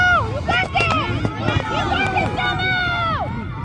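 Several people shouting at a soccer match, voices overlapping, with a long drawn-out shout at the start and another near the end.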